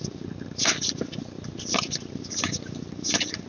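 Trading cards being flipped through by hand, sliding against each other in about four short, soft swishes, the sharpest about half a second in.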